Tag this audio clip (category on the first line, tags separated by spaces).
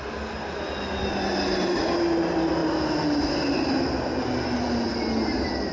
Sound effects > Vehicles
tram tampere rain